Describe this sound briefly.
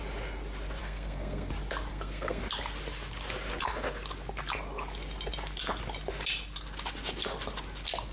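Close-up wet tongue licking and mouth sounds on a clear glass plate, with many small sharp crackles from Frizzy Pazzy popping candy, and a coloured pencil scratching on paper.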